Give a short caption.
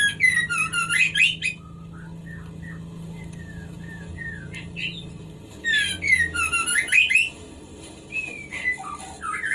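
Female white-rumped shama in breeding condition calling.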